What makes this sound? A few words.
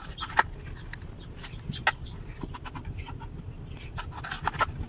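drain pump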